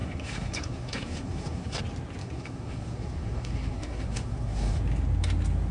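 Scattered light clicks and rattles of a hand handling plastic wiring connectors and loom under a truck, with a low rumble swelling about four and a half seconds in.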